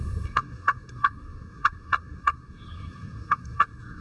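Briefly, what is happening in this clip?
Wild turkey clucking: nine short, sharp notes in three quick groups of three.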